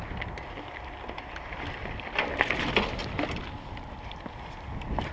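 Trek Remedy 8 mountain bike rolling over rough dirt and gravel: the tyres crunch and the bike rattles with sharp clicks over the bumps, louder and rougher about two and a half seconds in. Wind buffets the microphone throughout.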